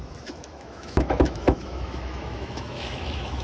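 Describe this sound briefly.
Three quick knocks on a front door, over a steady low rumble.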